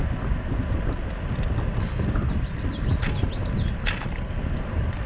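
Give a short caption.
Wind rushing over the microphone of a camera on a moving bicycle, with the tyres rolling over a crushed-stone trail: a steady low noise.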